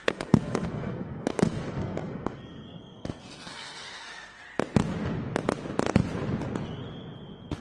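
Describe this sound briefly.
Mascletà firecrackers going off in a dense, continuous barrage of sharp bangs, with whistling rockets falling in pitch cutting through again and again.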